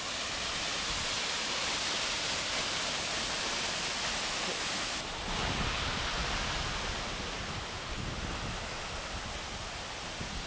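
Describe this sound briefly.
Storm noise: a steady rushing of wind and water, in several cut-together stretches.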